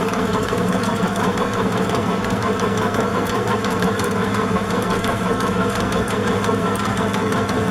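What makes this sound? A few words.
drill press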